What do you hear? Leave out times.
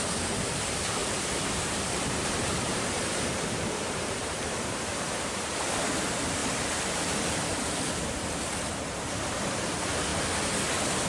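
Sea surf washing over shoreline boulders.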